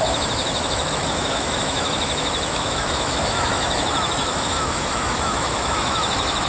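Insects chirping in grass: a steady high buzz with a fast, pulsing chirp, joined about three seconds in by a run of short, repeated chirps.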